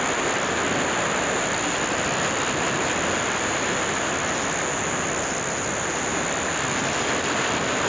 Cape Tribulation, QLD, Australia - dusk on myall beach
sound from my film "Dusk To Evening On Myall Beach".
microphone was placed on the sand facing the forest which gives an odd sound to the recording.
recorded with an AT BP4025 into an Olympus LS-100.